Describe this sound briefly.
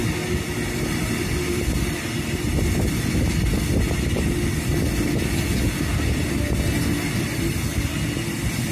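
Freight train of Ermewa covered hopper wagons rolling past: a steady rumble of wheels on rail.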